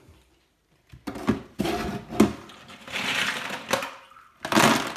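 Snail shells clattering and a plastic basin knocking against a stainless-steel sink as they are handled: a run of sharp knocks and rattles starting about half a second in.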